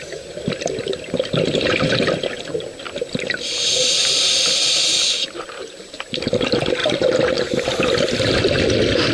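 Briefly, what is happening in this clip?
Scuba diver breathing through a regulator underwater: a short hiss as each breath is drawn.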